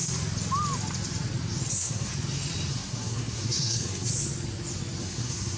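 Outdoor ambience: a steady low rumble with faint, scattered high bird chirps, and one short rising-and-falling chirp about a second in.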